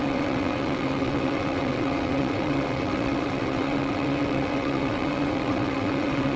Sound effects > Objects / House appliances
Air Fryer 01
For this sound I placed a Zoom H4N multitrack recorder next to a large air fryer and turned said cooking device on.